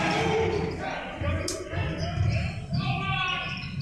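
Basketball bouncing on a hardwood gym floor in an irregular rhythm during play, with a brief sharp high squeak about one and a half seconds in.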